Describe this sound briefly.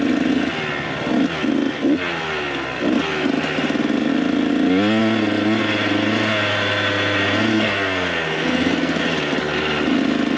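Dirt bike engine ridden along a trail, its pitch repeatedly rising and falling with the throttle, with quick climbs in revs a couple of times and steadier running in between.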